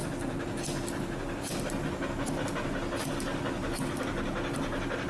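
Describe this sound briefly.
An Aussiedoodle panting steadily while being groomed, with many short, sharp snips of grooming scissors trimming the hair around its paws, over a steady low hum.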